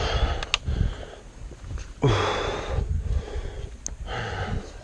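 A person breathing hard and heavily, several loud breaths a second or two apart: out of breath from climbing uphill.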